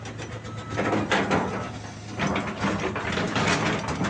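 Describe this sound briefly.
Diesel engines of heavy tracked earthmoving machines running steadily, with repeated bursts of metallic clanking and squealing from the machines at work.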